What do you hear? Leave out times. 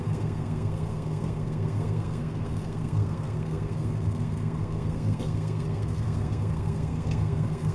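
A pot of taro leaves in coconut milk simmering steadily, bubbling over a constant low hum. A wooden spatula stirs the leaves, with a few light clicks.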